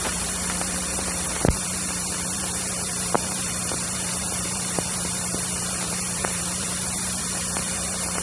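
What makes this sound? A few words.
mains hum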